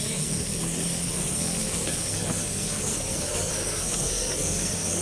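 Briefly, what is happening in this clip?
Insects calling in chorus: a steady high-pitched whine.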